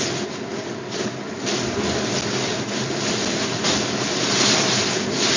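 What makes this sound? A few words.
frying pan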